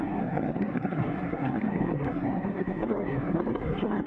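Motorbike engines running at speed, with wind rushing over the microphone of a camera carried among the riders.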